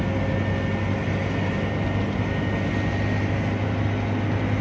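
Car interior noise while driving at highway speed: a steady low engine drone with road and tyre noise.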